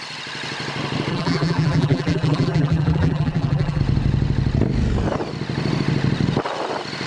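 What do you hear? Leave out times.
KTM 1290 Super Duke R's V-twin with a full Akrapovič exhaust, heard on board, pulling hard under throttle.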